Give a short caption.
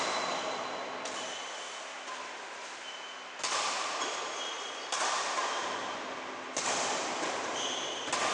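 Badminton rackets striking a shuttlecock during a doubles rally.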